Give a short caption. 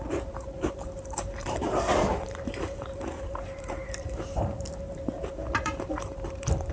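Close-up mouth sounds of a person eating a meal of khichuri and fried sides by hand: chewing and crunching.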